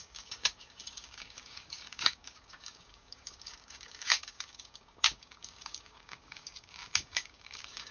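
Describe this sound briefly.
Plastic toy parts of the Green Raker transforming train robot clicking and snapping as they are folded, rotated and locked into place by hand: irregular sharp clicks over soft handling rustle.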